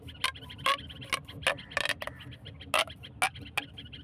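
Plastic pop tube fidget toy being stretched and squeezed by hand, its ridged corrugations snapping open and shut with about ten sharp popping clicks at an uneven pace.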